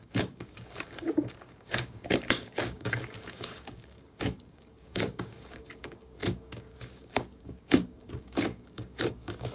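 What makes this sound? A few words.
slime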